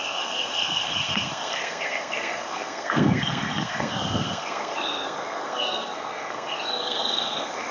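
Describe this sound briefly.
Songbird singing a varied string of short chirps and trills.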